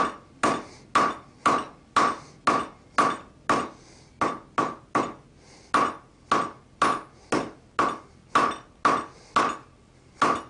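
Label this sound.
hammer on anvil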